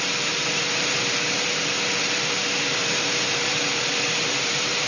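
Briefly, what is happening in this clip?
ELGI E05en rotary screw air compressor starting and running unloaded with a steady whine.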